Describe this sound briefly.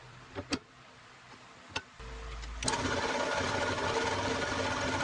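Old Craftsman wood lathe: a few sharp knocks while it stands still.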